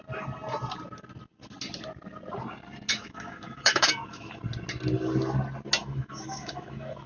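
Metal tools clinking and scraping against a steel oil-drain bowl as an oil filter clamp wrench is picked up and fitted onto the oil filter, with a few sharp clinks among lighter rattling.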